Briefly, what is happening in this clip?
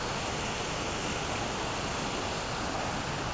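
Spring-fed mountain creek rushing over big rocks, a steady, even rush of water.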